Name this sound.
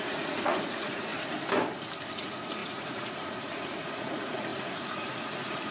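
water tap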